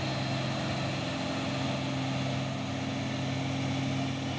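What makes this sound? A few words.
truck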